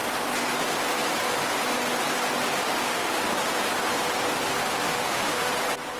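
Small waterfalls in a gorge stream, rushing water as a steady loud wash of noise; near the end the sound drops abruptly to a quieter level.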